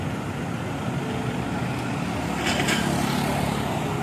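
Street traffic: a motor vehicle's engine running close by as a steady rumble that gets a little louder about three seconds in, with a brief sharper noise at that point.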